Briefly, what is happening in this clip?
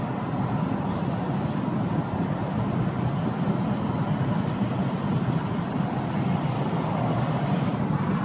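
Steady road and engine noise of a car driving.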